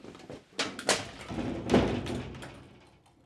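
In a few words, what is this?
impacts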